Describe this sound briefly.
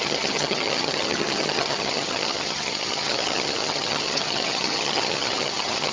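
Heavy rain falling steadily: a dense, even hiss with many close drops striking the ground and plants.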